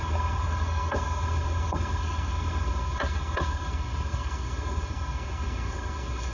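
Four faint, sharp knocks, the last two close together: a hammer striking the wooden shed frame, over a low steady rumble.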